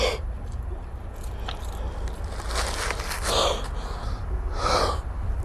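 A man breathing hard in short, noisy gasps, about four loud breaths spaced a second or more apart, the sound of panic. A steady low rumble runs underneath.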